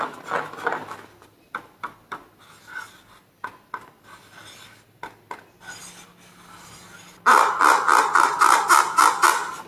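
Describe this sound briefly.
Fingers rubbing and squeezing a filled latex balloon, making quick squeaky rubbing strokes. These thin out to scattered squeaks and creaks.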